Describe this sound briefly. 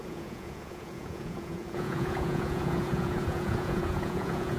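A 6-horsepower ePropulsion electric outboard driving an aluminum jon boat on a top-speed run: a steady motor whine over water rushing past the hull.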